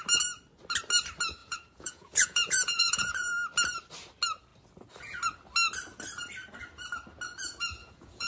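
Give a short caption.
Squeaky dog toy squeaking over and over as a corgi puppy chews it: runs of short, same-pitched squeaks in quick succession.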